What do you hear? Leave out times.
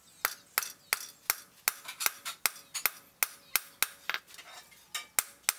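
Hand hammer striking a steel knife blade held in tongs on a small anvil, each blow with a short metallic ring.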